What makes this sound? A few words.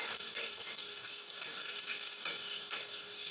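frying food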